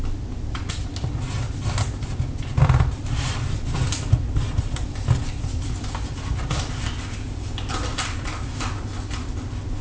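Origami paper rustling and crinkling as it is folded and creased by hand, in short scattered swishes and crackles, the loudest about two and a half seconds in.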